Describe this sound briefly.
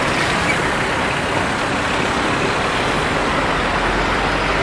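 City street traffic: motor vehicles running and passing.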